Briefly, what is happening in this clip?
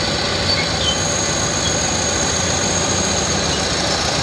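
Heavy diesel earthmoving machinery working: an old crawler bulldozer pushing dirt with excavators running nearby, engines running steadily under load. A thin high whine stays constant over the engines, and a few sharp metal clanks stand out.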